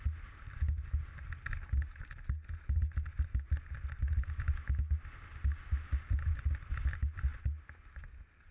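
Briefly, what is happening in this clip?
Mountain bike descending a rough dirt and gravel trail, heard from a helmet-mounted camera: constant rattling knocks and thuds as the bike and rider are jolted, over a steady rush of tyre and wind noise.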